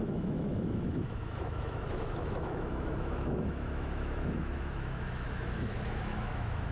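Honda SH 150 scooter's single-cylinder four-stroke engine running steadily while riding along a street, with wind buffeting the microphone.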